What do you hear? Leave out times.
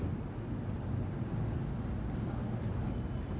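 Steady city street traffic noise.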